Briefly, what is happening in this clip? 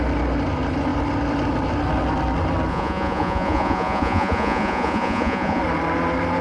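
Race-prepared Renault Clio's engine heard from inside the cabin while lapping a circuit.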